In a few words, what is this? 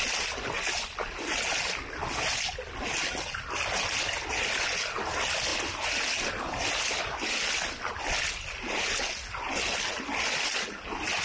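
footsteps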